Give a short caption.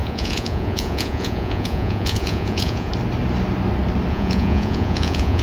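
Plastic parts of a Transformers Masterpiece MP-26 Road Rage figure clicking and creaking as they are worked by hand and pressed into place: a run of irregular small clicks.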